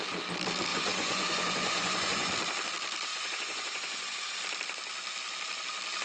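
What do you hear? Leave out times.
Electric drill turning an adjustable circle cutter slowly through the plastic top of an IBC tote, the spinning blade chattering rapidly against the plastic as it scores the circle.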